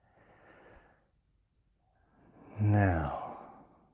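A man breathing audibly: a soft breath in, then about two seconds in a long out-breath that turns into a voiced sigh, falling in pitch and fading away.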